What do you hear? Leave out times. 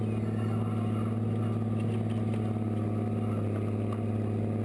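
Steiger tractor's diesel engine pulling a chisel plow.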